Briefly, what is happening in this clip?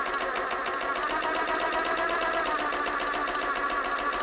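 Sewing machine running continuously, its needle stitching in a very fast, even rattle; its pitch sags briefly and picks up again a few times as the speed varies.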